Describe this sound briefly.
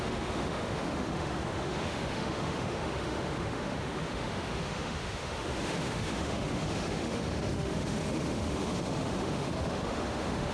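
Ocean surf washing up a sandy beach.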